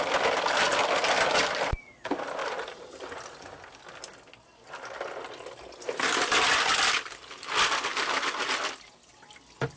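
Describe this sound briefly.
Hands washing mussels in a plastic basin of water in a stainless steel sink.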